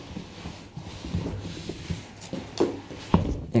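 Large cardboard shipping box being lifted and slid up off an electric unicycle, its sides rubbing and scraping, with a few sharp knocks near the end.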